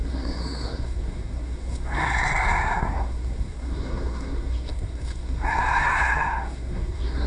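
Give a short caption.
A woman breathing slowly and audibly through an exercise.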